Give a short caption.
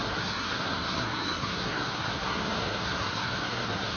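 Whitewater rushing through a whitewater park's play hole: a loud, steady wash of water noise.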